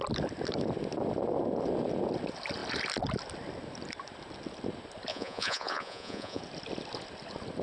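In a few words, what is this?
water splashing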